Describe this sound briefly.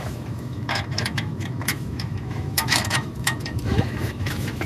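Metal clicks and knocks of tools and parts as a new balancer shaft assembly is bolted up under a Toyota 2AZ-FE engine, with short bursts of ratcheting.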